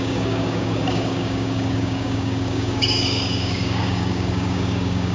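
Badminton rally: sharp hits of racket strings on the shuttlecock, spaced a second or two apart. The hit about two and a half seconds in is followed by a brief high ringing ping. A steady low machine hum runs underneath.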